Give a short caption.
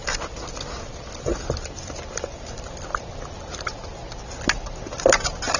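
A young buck deer feeding at a wooden platform feeder, its muzzle rummaging in the seed tray with scattered small clicks and knocks.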